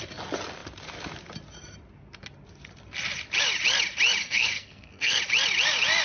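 Heavy-duty drill with a hole saw bit boring out the core of a worn rubber suspension bushing. The drilling starts about two and a half seconds in and runs in two bursts with a short break, its pitch rising and falling about three times a second as the bit bites into the rubber.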